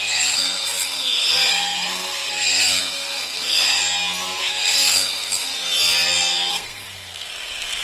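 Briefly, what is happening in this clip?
Angle grinder in a sharpening jig grinding the cutting edge of a steel lawn mower blade at a 30-degree angle.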